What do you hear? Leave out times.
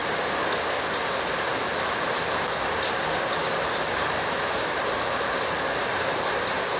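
A steady, even rushing noise with no breaks or rises.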